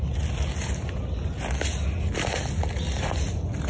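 Footsteps crunching on dry leaf litter and twigs, a handful of crisp crackles in the second half over a steady low rumble.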